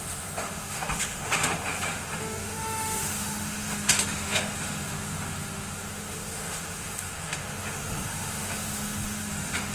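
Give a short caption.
Hitachi hydraulic excavator's diesel engine running steadily while it digs.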